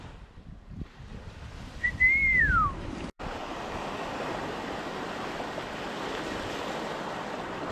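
Shallow sea water washing and lapping around the legs, a steady hiss, with wind buffeting the microphone in the first few seconds. Near the start a single short whistle holds its pitch, then slides down.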